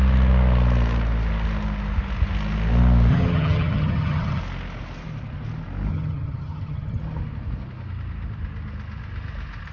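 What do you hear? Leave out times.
The GMC Napco K5500's DH478 Toroflow V6 diesel running as the truck drives along a gravel road.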